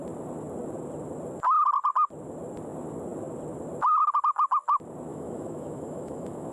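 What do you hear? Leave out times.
Zebra dove (perkutut) lure call.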